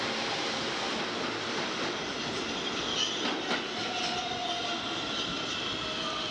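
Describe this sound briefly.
R160B subway train with Siemens propulsion pulling out of the station past the platform: a loud, steady rush of steel wheels on rail.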